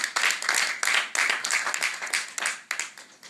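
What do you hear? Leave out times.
Audience applause.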